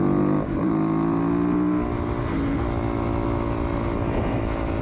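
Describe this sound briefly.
Yamaha YZ450F single-cylinder four-stroke motocross engine under hard acceleration, revving up through the gears with a drop in revs at each upshift.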